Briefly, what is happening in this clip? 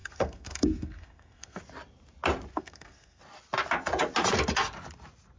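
A series of sharp knocks and clunks.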